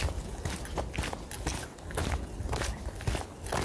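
Sneakers stepping on a gravel trail, at about two steps a second.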